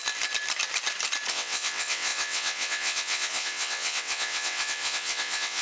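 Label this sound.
cocktail shaker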